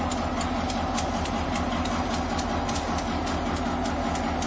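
Diesel-electric freight locomotive's engine running with a steady low drone as it moves a freight train slowly forward, with light ticking about three times a second.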